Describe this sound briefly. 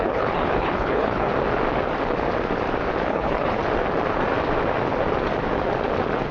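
Torrential rain falling on wet paving: a loud, steady, dense hiss of drops with no let-up.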